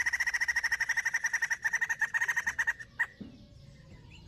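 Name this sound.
laughingthrush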